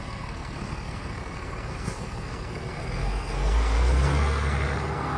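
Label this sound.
truck engine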